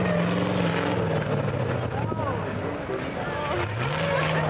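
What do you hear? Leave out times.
Rock crawler buggy's engine working hard up a loose rock climb, its pitch rising and falling as the throttle is blipped.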